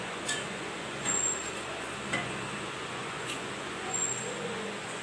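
A kitchen knife slicing jackfruit bulbs over a steel mixer jar, with a few light clicks as the blade or pieces touch the jar. Under it runs a steady background hiss and hum.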